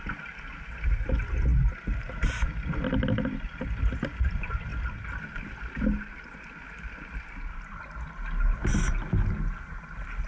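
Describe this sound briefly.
Sound heard underwater on a scuba dive: a diver's exhaled bubbles rumbling and gurgling in irregular bursts, over a steady droning hum.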